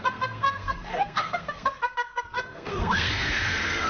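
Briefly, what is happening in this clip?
A woman laughing hard in rapid bursts of 'ha'.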